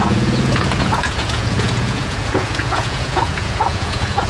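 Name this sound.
chicken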